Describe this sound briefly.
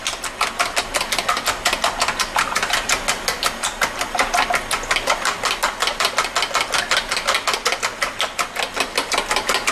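Raw eggs beaten with a metal utensil in a clear plastic tub.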